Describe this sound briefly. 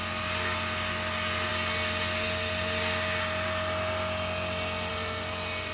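Blade 450 3D electric radio-controlled helicopter with a CopterX flybarless head hovering.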